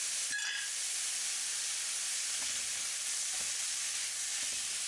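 Strips of beef, onions and wild mushrooms sizzling in a hot wok as they are stirred with wooden spatulas, with a few light knocks and scrapes of the spatulas against the pan.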